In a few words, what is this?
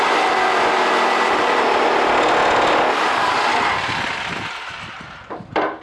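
jigsaw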